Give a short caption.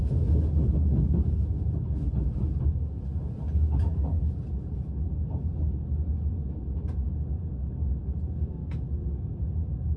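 Running noise heard inside a JR Shikoku 8000 series limited express electric train at speed: a steady low rumble of wheels on rail with a few light clicks.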